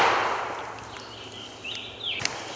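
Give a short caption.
Songbirds chirping.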